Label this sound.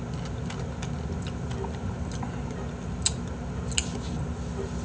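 plastic packaging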